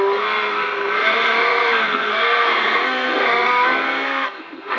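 Toyota Hilux rally car's engine, heard inside the cockpit, revving hard under load over rough desert ground, its pitch rising and falling. It cuts out briefly about four and a half seconds in, then comes back loud.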